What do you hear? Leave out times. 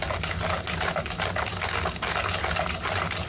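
Metal wire whisk beating creamed butter and sugar in a plastic bowl.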